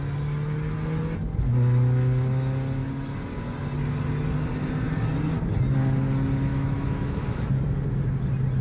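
Tuned Seat Ibiza Cupra 1.9 TDI diesel engine under hard acceleration, heard from inside the cabin, its pitch climbing steadily through each gear with short breaks at the gear changes about one and a half and five and a half seconds in. The sound cuts off abruptly just before the end.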